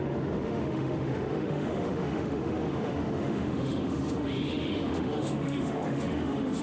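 A field of dirt late model race cars racing, their V8 engines blending into one loud, steady drone.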